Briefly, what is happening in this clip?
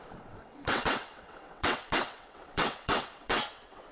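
Rapid pistol fire from a CZ 75 SP-01 Shadow.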